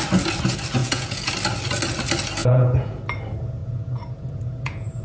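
Wire whisk beating thick yogurt against the sides of a ceramic bowl: rapid, dense clicking and scraping strokes. It stops abruptly with a knock about two and a half seconds in, leaving only a few faint clicks.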